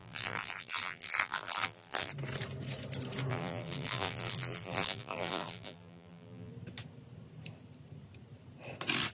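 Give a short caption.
Australian $1 coins clicking against each other as they are handled and set down one by one.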